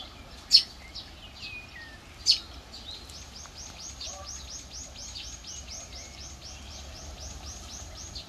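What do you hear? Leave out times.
Small songbirds singing.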